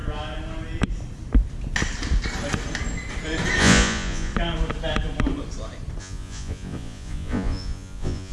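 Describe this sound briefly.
Knocks and thumps from a fire engine's metal diamond-plate bumper compartment lid being handled.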